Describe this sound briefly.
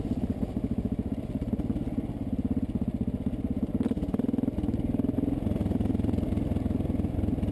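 1989 Honda XR600's single-cylinder four-stroke engine running steadily while the bike is ridden along a dirt trail, heard from on board.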